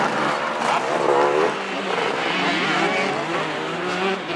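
Several motocross bikes' engines revving together as the riders pull away, their overlapping engine notes rising and falling.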